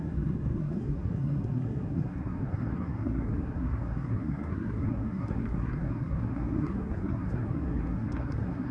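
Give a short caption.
Jet airliner cabin noise while taxiing: a steady rumble of the idling engines and the wheels rolling on the taxiway.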